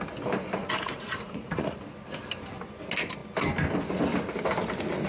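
Scattered clicks, taps and light knocks of hands fumbling behind a washing machine, reaching for its power plug, with a heavier knock a little past halfway.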